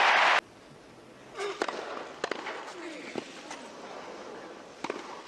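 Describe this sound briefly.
Tennis match broadcast sound: scattered sharp racket-on-ball strikes during rallies, with a few voices in between.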